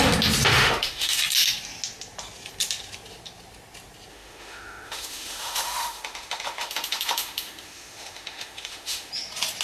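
A baking powder tin being handled: a few loud knocks and clatters, then a run of quick, light clicks and taps as powder is tapped out of the tin into the batter bowl.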